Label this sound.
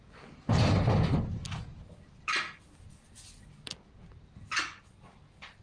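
cage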